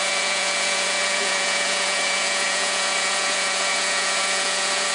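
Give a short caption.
Electric blender running steadily at one speed, puréeing tomatillos, serrano peppers, cilantro, onion and garlic into a green salsa: a loud, even motor hum with a high whine.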